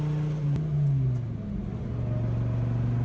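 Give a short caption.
A Dodge Viper 8.3-litre V10, heard from inside the cabin, pulling through the gears.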